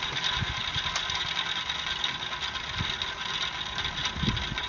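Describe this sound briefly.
Wind gusting on the microphone in irregular low rumbles, over a steady hiss with a faint whine.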